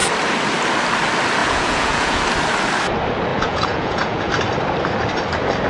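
Shallow, rocky mountain creek rushing steadily over stones and riffles.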